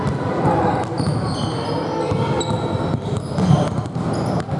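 Basketball being dribbled on a hardwood gym floor, sharp repeated bounces, with short high-pitched sneaker squeaks and players' voices calling out.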